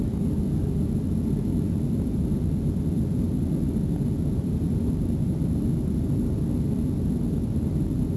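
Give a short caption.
Boeing 737's CFM56 turbofan engines at high thrust, heard from inside the cabin through lift-off and the initial climb: a loud, steady low rumble.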